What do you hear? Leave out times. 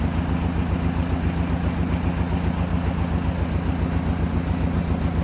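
An engine running steadily at low revs, with an even, fast pulse throughout.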